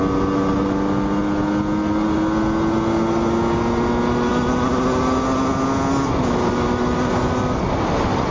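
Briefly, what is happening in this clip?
HM CRM 125's two-stroke single-cylinder engine pulling along the road, its note climbing slowly and stepping down in pitch a few times, as at gear changes, over wind rush on the microphone.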